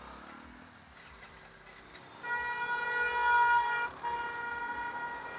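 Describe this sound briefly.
A vehicle horn sounds two long, steady honks over road traffic noise.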